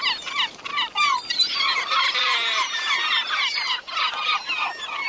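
A flock of gulls calling: many short, overlapping cries that bend up and down in pitch, going on without a break.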